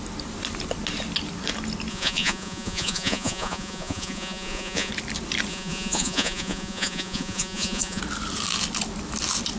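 Close-miked chewing of soft, juicy strawberry flesh: scattered wet mouth clicks and squelches, becoming busier near the end.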